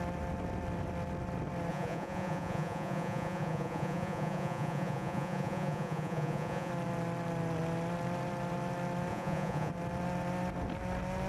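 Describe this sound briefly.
Multirotor drone's motors and propellers, heard from a camera mounted on the drone. A steady low hum at idle on the ground.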